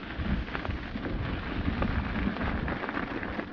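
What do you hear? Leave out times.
Wind buffeting a body-mounted camera's microphone over the crunch and rattle of a bikepacking bike rolling down rocky dirt singletrack.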